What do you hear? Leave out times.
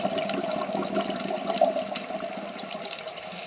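Scuba diver breathing through a regulator underwater.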